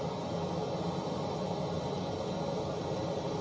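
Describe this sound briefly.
Steady test noise played loud through the sound system's speaker boxes while the system is being measured and tuned; an even rush, mostly deep, with little treble.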